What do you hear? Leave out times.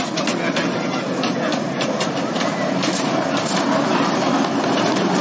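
Miniature railway train, a diesel-outline locomotive hauling passenger riding cars, running past at low speed.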